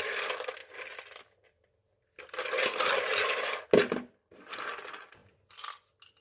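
Raw peanuts rattling and spilling as a plastic measuring cup is scooped through them in a plastic bowl and tipped into a wok, in two long stretches, with a sharp knock about three and a half seconds in, then shorter rattles.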